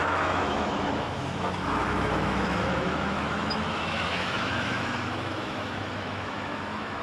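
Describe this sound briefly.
Yellow Amsterdam articulated tram running on street track around a curve.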